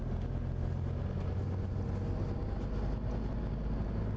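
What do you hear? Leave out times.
Scania OmniCity bus's engine running under way with road noise, heard from inside the passenger cabin; the engine note shifts in pitch a couple of times.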